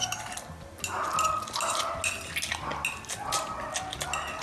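Metal fork clinking and scraping against a glass bowl while instant pancit canton noodles are stirred and picked up, in a run of small sharp clicks.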